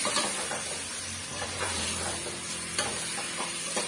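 Potato pieces and masala sizzling as they fry in an open aluminium pressure cooker, while a metal spoon stirs and scrapes against the pot, with a few light scrapes and clinks.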